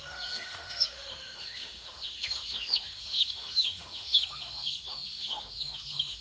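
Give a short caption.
Many chicks peeping rapidly and continuously, high-pitched, with a hen clucking a few times.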